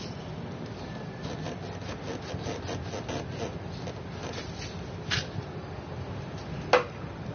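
Cloth rag rubbing and wiping on a scooter's handlebar, working WD-40 in to clean off rust, with two short hisses from the WD-40 aerosol can. A sharp click near the end is the loudest sound.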